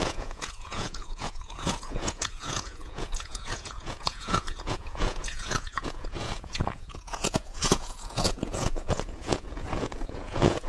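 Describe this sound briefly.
Close-miked crunching and chewing of a stick of carbonated ice: many sharp bites and crackles in quick succession, with the ice scraping through a tray of powder between bites.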